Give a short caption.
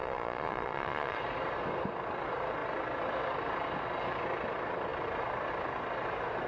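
A loud, steady rushing noise, with a few faint bangs from a fireworks display.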